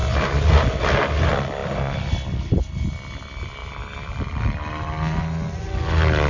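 Gaui X7 electric RC helicopter flying aerobatics: its rotor blades chop in fast pulses for the first couple of seconds. About five seconds in, a pitched motor-and-rotor whine swells and then bends away.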